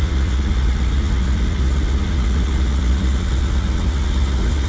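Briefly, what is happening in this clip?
Diesel engine of a lorry-mounted hi-ab crane running steadily as it powers the crane's hydraulics.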